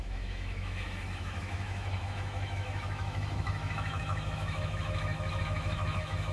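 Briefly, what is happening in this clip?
1984 Chevy C20 square-body truck's carbureted gasoline engine idling steadily, exhausting through its new muffler and tailpipe.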